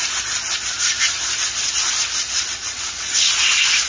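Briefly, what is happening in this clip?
Garden hose spraying water onto a metal fish-cleaning table, a steady hiss and spatter of water rinsing the table and fillets.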